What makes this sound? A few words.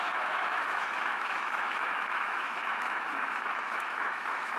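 audience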